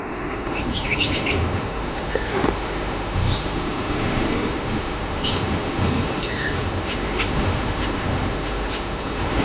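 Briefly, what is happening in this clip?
Red-browed finches at a feeder giving many short, high-pitched chirps scattered throughout.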